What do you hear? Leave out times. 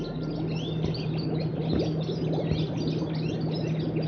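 Many small birds chirping and twittering in quick, overlapping calls over a steady low hum, as in a pet shop.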